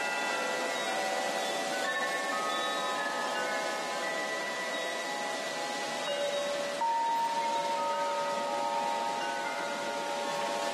Soundscapes > Other
Wind and Winchimes 103125
Condo deck recording of my windchimes being blown around from gusty winds. Sometimes crickets can be heard in the quieter parts. Audio recorded with a Zoom H6 Essential. Audio edited (for volume) in AVS Audio editor Audio further edited (for crossfades) in Sony Vegas Pro 22.0. I had to edit out MANY loud commercial jets!
wind, gusts, wind-chimes